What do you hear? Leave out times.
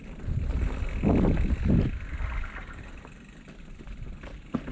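Mountain bike being ridden on a dirt trail.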